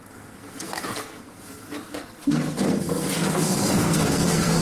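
Lift machinery in the shaft: a few clicks, then a sudden clunk about two and a half seconds in as it starts up, followed by a steady electric motor hum with a noisy rattle over it.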